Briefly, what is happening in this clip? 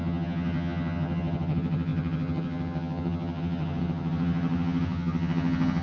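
Helicopter flying by.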